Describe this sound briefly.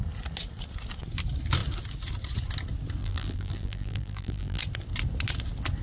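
Dry twigs snapping as they are broken by hand as kindling for a small twig fire: irregular sharp cracks, about a dozen.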